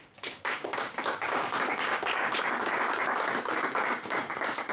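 Audience applauding: a few scattered claps that fill out within half a second into dense, steady clapping, thinning near the end.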